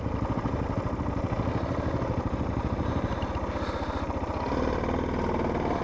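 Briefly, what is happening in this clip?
Single-cylinder dual-sport motorcycle engine pulling up a rocky climb, the revs rising and falling, with gravel and stones clattering under the tyres.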